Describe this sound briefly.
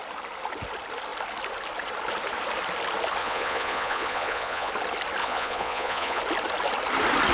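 Steady rushing, splashing water of pool fountains and a spa spillover. It swells in quietly.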